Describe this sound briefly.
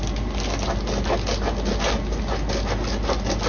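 Reflectix foil-faced bubble insulation crinkling and rustling as it is pressed and worked into a window track by hand.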